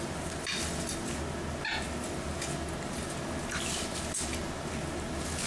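Three short, sharp parrot chirps, a little under a second in, about two seconds in and about four seconds in, over a steady low hum.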